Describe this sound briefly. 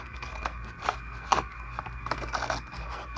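Scissors cutting through a sheet of paper glued to a paper backing: a run of short, irregular snips.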